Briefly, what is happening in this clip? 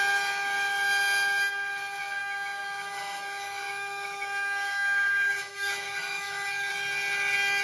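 Cimtech multi-head CNC router's row of high-speed spindles running together while carving twisted wooden balusters on rotary axes: a steady high whine of several held tones, with the hiss of the bits cutting wood.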